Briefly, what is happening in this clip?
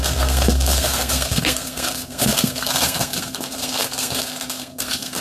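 Clear plastic packaging crinkling and rustling as it is handled, with a few sharp clicks scattered through.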